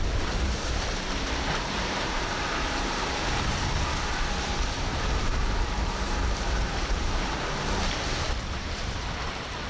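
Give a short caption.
Boats running fast through rough water. First, triple Mercury outboards on a cruiser, with wind buffeting the microphone and hissing spray and wake.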